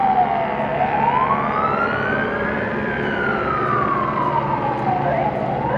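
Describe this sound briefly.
Emergency vehicle siren wailing.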